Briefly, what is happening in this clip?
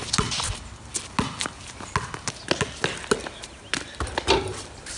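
Basketball bouncing on a concrete driveway.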